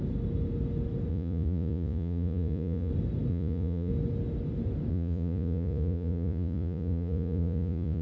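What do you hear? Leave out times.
Airliner cabin noise beside the wing-mounted turbofan engine during the approach descent: a steady rumble of engine and rushing air.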